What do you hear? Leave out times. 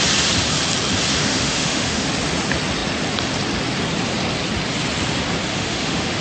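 Steady rushing of a river's flowing water.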